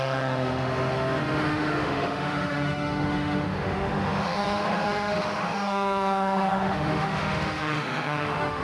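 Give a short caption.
A pack of four-cylinder stock cars racing together, several engine notes overlapping and slowly rising and falling in pitch as the cars go round the oval.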